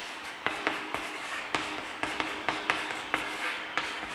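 Chalk tapping and scraping on a blackboard as capital letters are written: a string of faint, irregular short clicks starting a little under a second in.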